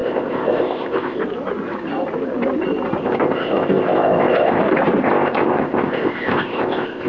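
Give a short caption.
Horse-drawn wagon passing.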